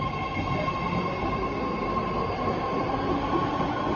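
BART Fleet of the Future electric train pulling out of the station, its rumble building as the cars roll past. A steady high whine runs over it and fades about halfway through.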